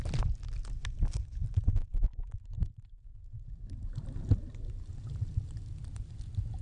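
Water sloshing and bubbling around a camera held just below the surface: a muffled low rumble with many knocks and clicks. The higher hiss drops away for a moment about two and a half seconds in.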